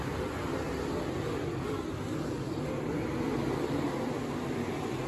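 A field of dirt late model race cars' V8 engines running hard together in a continuous dense drone, swelling about three and a half seconds in as cars pass close by.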